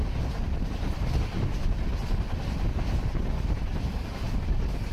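Express train running at speed, heard from the sleeper coach: a steady low rumble with wind buffeting the microphone.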